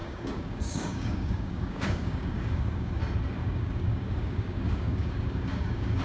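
Freight train of container wagons rolling through at a steady low rumble, with a few sharp clacks of wheels over the rail joints and a brief high squeal about a second in.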